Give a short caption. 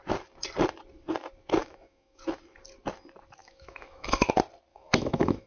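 Close-up crunching and chewing of green powder-coated ice blocks.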